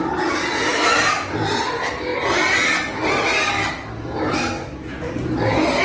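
Several fattening pigs squealing at once in high, wavering calls, with brief lulls about three and a half and four and a half seconds in.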